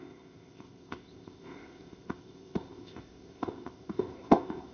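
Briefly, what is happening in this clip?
Tennis balls struck by rackets and bouncing on the court: a string of sharp pops at uneven spacing.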